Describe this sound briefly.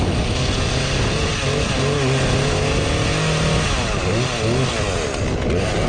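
Poulan Predator two-stroke chainsaw running on freshly added fuel, its engine speed rising and falling throughout.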